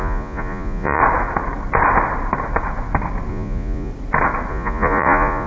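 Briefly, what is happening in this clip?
Small campfire burning in a metal mesh fire basket, faintly crackling with frequent irregular sharp pops.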